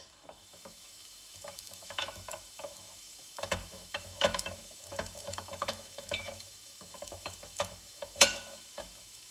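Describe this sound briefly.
Takoyaki frying and sizzling in a hot sandwich cooker over a gas burner.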